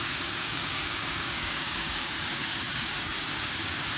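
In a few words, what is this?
background noise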